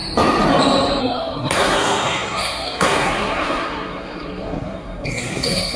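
Badminton rally: sharp racket strikes on the shuttlecock, about six at uneven spacing of roughly one to two seconds, each ringing on in the echo of a large hall.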